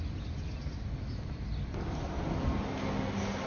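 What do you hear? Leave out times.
Passing through a shopping mall's automatic glass sliding doors.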